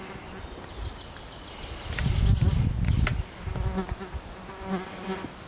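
An insect buzzing close by, a faint steady low hum that holds its pitch and fades out shortly before the end. A louder low rumble on the microphone about two to three seconds in, with a couple of faint clicks.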